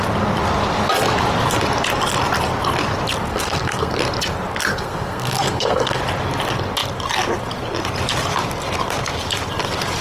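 A person chewing crisp raw vegetables: many irregular, sharp crunches in quick succession.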